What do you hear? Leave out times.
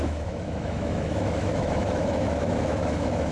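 Motorboat's engine running steadily at low speed, a constant low drone.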